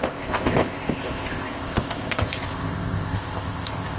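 Scattered clicks and knocks of plastic parts being handled as a charging cable is brought to an electric jet ski and its charge-port compartment is opened, over a steady low hum.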